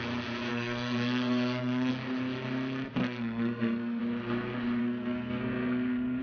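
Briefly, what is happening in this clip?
Drag-racing sport motorcycles' engines running hard, the pitch climbing and levelling off several times as the bikes launch and pull down the strip.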